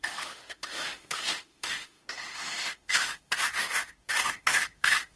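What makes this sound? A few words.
scraping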